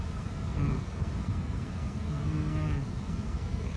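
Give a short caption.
A man's closed-mouth "mmm" of enjoyment while eating.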